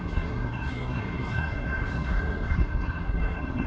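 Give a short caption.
Railroad grade-crossing warning bell ringing steadily, with a low rumble underneath.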